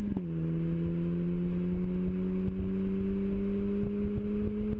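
Opel Astra F GSi's C20XE 2.0-litre 16-valve four-cylinder exhaust under power on the road. The engine note drops sharply about half a second in, as on an upshift, then rises slowly and steadily as the car pulls in the higher gear.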